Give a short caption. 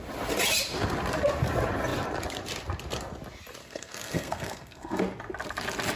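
Crinkling and rustling, as of packaging being handled, with a few sharp knocks.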